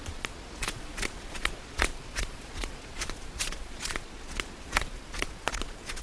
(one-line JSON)
{"title": "walk, Piramida, Maribor, Slovenia - walk", "date": "2012-08-24 20:34:00", "description": "descent walking, Piramida, twilight forest ambience", "latitude": "46.58", "longitude": "15.65", "altitude": "315", "timezone": "Europe/Ljubljana"}